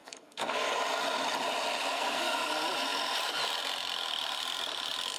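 Cordless drill running under load as it bores into the aluminum gutter and fascia board, a steady whir for about five seconds that starts under half a second in and stops abruptly near the end.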